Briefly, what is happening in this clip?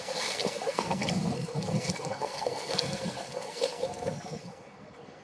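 Common spadefoot toads calling from underwater: a dense, continuous run of low, short repeated notes from many males at once.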